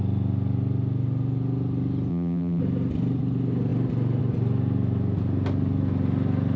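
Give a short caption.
Ride-on lawn tractor's engine running steadily while it pulls a loaded garden trailer.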